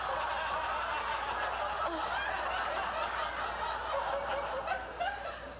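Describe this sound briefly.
Studio audience laughing.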